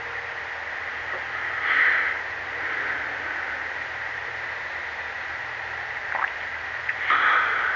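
Steady high-pitched night chorus in swamp forest, a continuous hissing drone that swells louder briefly about two seconds in and again near the end, with a short faint call just before the end.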